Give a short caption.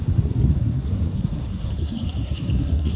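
Wind buffeting the microphone in an uneven, gusty rumble.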